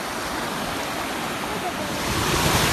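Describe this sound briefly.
Small sea waves breaking and washing in the shallows, the surf swelling louder several times.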